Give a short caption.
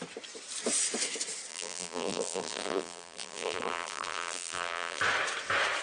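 Handling noise from a steel tape measure and a rubber drive belt being shifted along each other by gloved hands: irregular rustling with scattered small clicks.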